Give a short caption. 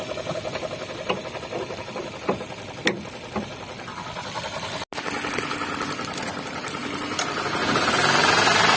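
Suzuki Ignis engine idling with a rough growl from the accessory belt drive, the sign of a worn V-belt tensioner pulley bearing.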